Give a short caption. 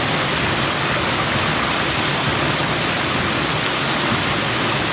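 A thick meat stew simmering in a pot over a wood fire, giving a steady bubbling hiss.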